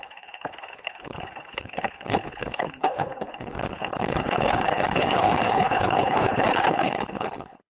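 Mountain bike riding over a dirt singletrack: clattering and rattling as the bike jolts over bumps, with tyre and wind rush that builds louder from about halfway through, then cuts off just before the end.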